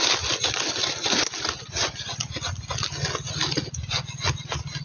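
Dry leaf litter and sandy soil rustling and crackling under fingers as a clump of termite mushrooms is dug out of the ground, with many small irregular clicks.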